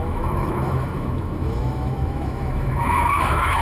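Steady low road and engine rumble of a car, then about three seconds in a sudden loud noisy burst from a road accident.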